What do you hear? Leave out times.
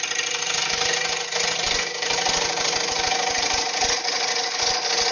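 Bowl gouge cutting a Drake elm blank spinning on a wood lathe: two long cutting passes.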